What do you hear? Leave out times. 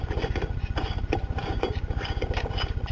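Glass 100-watt light bulb clinking and scraping against a metal lamp socket as it is screwed in by hand.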